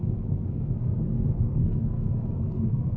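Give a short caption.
Steady low rumble of road and engine noise inside a car cruising at about 28 mph, picked up by the windscreen dashcam's microphone.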